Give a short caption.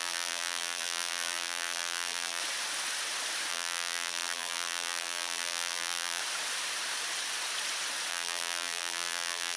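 A 36-metre slide waterfall, thin streams of water sheeting down steep rock, making a steady hiss of falling water.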